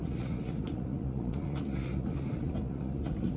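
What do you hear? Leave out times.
White plastic fork scraping, stirring and spearing spinach salad in a plastic bowl, in short irregular strokes, with chewing between bites. A steady low hum runs underneath.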